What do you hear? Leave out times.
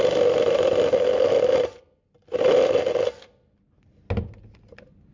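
Electric drill spinning up and boring a hole through the metal bottom of a tin can.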